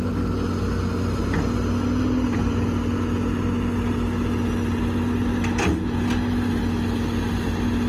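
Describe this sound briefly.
Diesel engine of heavy earthmoving machinery running steadily, with a few sharp metallic knocks scattered through.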